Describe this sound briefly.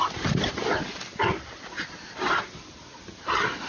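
Two jaguars play-fighting, with short irregular bursts of vocal sounds and breaths.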